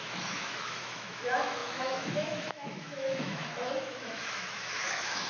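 Radio-controlled 4wd buggies racing on an indoor track, a steady rushing noise from motors and tyres, with people's voices in the background and a sharp click about two seconds in.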